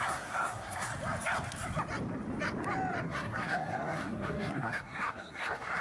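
Dogs barking over and over at a training field, with a couple of short, higher yelps near the middle.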